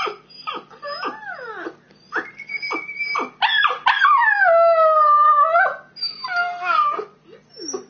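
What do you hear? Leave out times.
Border terrier howling and whining into a video phone: a run of short calls that bend up and down in pitch.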